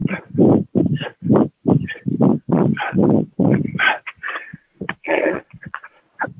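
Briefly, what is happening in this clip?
Hard, quick breathing of two people exercising at full effort.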